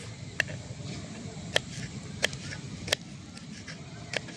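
Kitchen knife slicing garlic cloves on a wooden chopping board: six sharp taps of the blade striking the board, unevenly spaced, about one a second.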